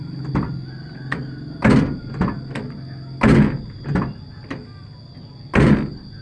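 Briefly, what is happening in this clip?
Steel cab door of a small pickup being shut several times, each closing a solid thunk.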